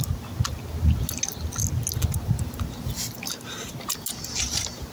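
Small dog chewing and licking up tiny pieces of chicken from a hand: a string of soft, irregular mouth clicks and smacks.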